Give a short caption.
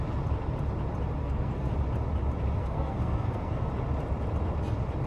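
Car engine and road noise heard from inside the cabin.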